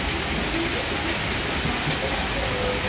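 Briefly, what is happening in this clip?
Steady rain falling on garden foliage and wet paving, an even hiss with a few separate drop ticks.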